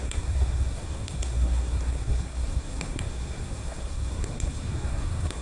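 Computer mouse clicks: about five quick press-and-release double clicks, roughly one every second or so, over a steady low hum. Each click steps a CNC simulator program one block at a time in single-block mode.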